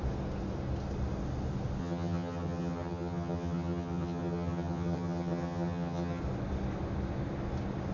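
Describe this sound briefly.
Jet airliner heard from inside the cabin in flight: a steady drone of engine and airflow noise with a low, even hum underneath.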